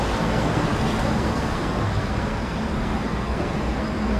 Perugia, Italy - traffic from the minimetro station of fontiveggie
traffic from the station